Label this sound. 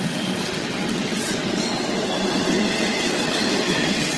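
freight train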